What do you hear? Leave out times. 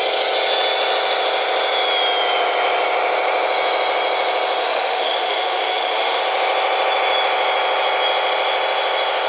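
Radio-controlled tipper truck's electric drive motor and gearbox whining steadily as it drives through mud, with a thin high whine on top.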